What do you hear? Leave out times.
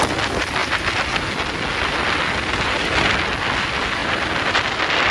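Mountain bike rolling fast over a dirt trail: tyres crunching over loose dirt and rock, with a steady rush of noise and many small clicks and rattles.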